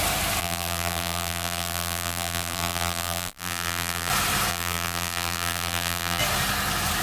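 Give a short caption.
Marinated char siu pork frying and sizzling in a nonstick pan as the pieces are turned with chopsticks.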